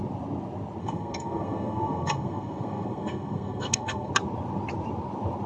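Scattered small clicks and taps as wires and a screwdriver are worked into the terminals of a plastic relay socket, a few coming in quick succession about three and a half seconds in, over a steady low background rumble.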